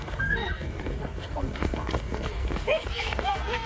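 A group of women shouting and laughing excitedly, with quick footsteps on pavement, over a steady low rumble. The shouts grow more frequent in the second half.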